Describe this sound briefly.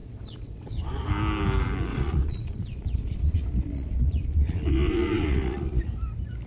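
A herd of cattle mooing, one after another.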